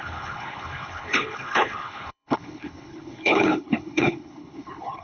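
Steel lid set down on a steel kadhai: a metal clatter and then a second sharp clink, after two light clicks.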